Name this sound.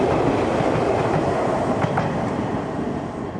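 electric train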